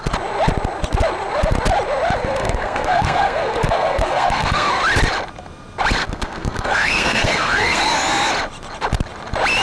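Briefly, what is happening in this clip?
Traxxas 4x4 Slash VXL RC truck's brushless motor and drivetrain whining as the throttle is worked in bursts, the pitch rising and falling.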